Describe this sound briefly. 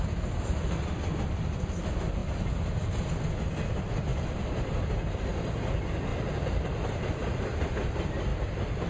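Autorack freight cars rolling past: a steady, heavy rumble of steel wheels on rail.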